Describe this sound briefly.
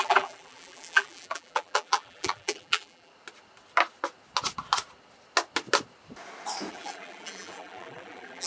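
Spatula knocking and scraping against a frying pan and a bowl as thick cassava fufu dough is stirred and shaped, with many short clacks in quick succession.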